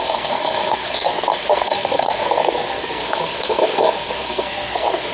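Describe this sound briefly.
Cardboard and plastic wrap of a trading-card blaster box being cut open with a craft knife and handled.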